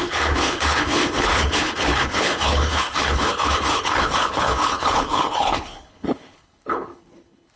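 Handsaw cutting through an old wooden hammer handle flush with the steel head, in quick, even strokes that stop about six seconds in. A single short knock follows about a second later.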